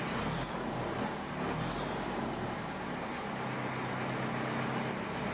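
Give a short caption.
Ferguson TEF 20's four-cylinder diesel engine idling steadily, left running so radiator sealant circulates through the leaking cooling system.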